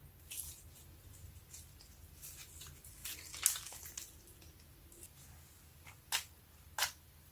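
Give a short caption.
Slime being kneaded, squeezed and stretched by hand, giving irregular wet crackles and small pops, a few of them louder than the rest.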